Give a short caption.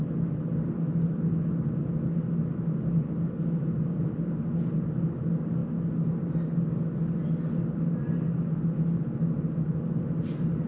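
Steady low machine hum.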